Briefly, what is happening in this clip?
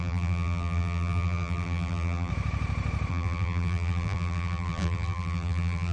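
Honda Africa Twin CRF1000L's parallel-twin engine idling steadily.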